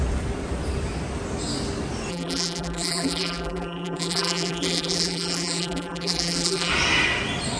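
Birds calling, a string of short, high chirps and calls starting about a second in, with the loudest call near the end, over a faint steady hum.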